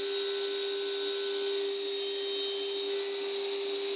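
Sliding table saw running with a steady whine as a small plywood piece is pushed by hand across the spinning blade, cutting a shallow notch.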